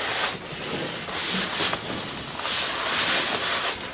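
Cardboard box sleeve being slid off a styrofoam packing box, scraping and rubbing in a few pushes with short pauses between them.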